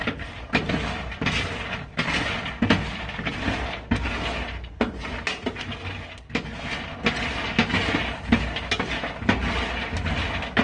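Peanuts being stirred with a wooden spoon on a metal baking tray in a hot oven: a continuous, irregular clatter of the nuts clicking and rattling against the tray and each other, which the cook takes as the sign that they are roasting well.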